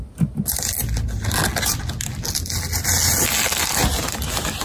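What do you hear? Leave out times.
Light typing clicks on a computer keyboard.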